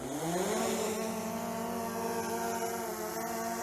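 DJI Mavic Air 2 drone's motors and propellers spinning up from rest: a pitched hum that rises over about the first second as it lifts off, then holds a steady pitch as it climbs away.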